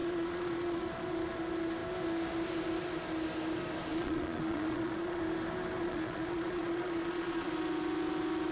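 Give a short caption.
Blackout Mini H FPV quadcopter's motors and propellers, heard from the onboard camera, running at a steady pitch with only slight wobbles as the throttle changes.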